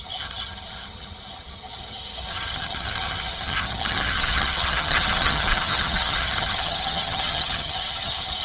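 Motorcycle riding on a highway: engine and road noise with wind rumbling on the microphone, growing louder about two seconds in.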